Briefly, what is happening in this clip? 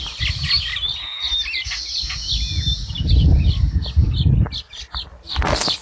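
A baya weaver colony chattering at its hanging woven nests: a dense chorus of rapid, high chirps and short sweeping notes.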